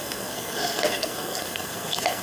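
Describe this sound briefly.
American Staffordshire terrier chewing and biting on a whole fish.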